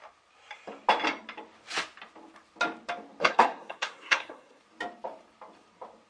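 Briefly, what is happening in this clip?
Steel implement linkage parts clanking and clinking as a long rod is worked into its bracket by hand, in many irregular knocks.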